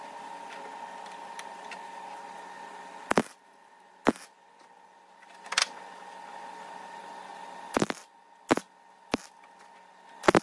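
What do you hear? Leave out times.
Power tools at work on car body sheet metal.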